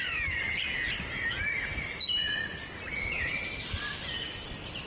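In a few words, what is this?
birds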